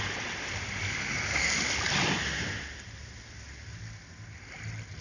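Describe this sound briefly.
Small sea waves washing up a sandy beach.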